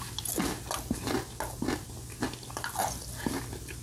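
Mouth chewing a crisp freeze-dried oyster: a run of faint, irregular crunches, about two or three a second.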